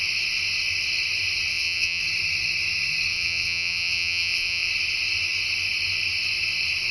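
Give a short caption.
A steady chorus of crickets and other insects: several layers of high, continuous trilling that hold even without a break.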